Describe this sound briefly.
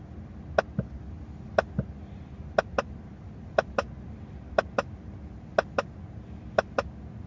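Sharp test clicks from the car's speakers in pairs.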